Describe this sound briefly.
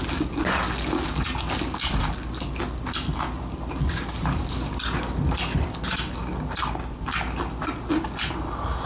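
Wet slurping and chewing of a mouthful of bibim-guksu (cold spicy noodles): a dense run of short wet smacks and clicks.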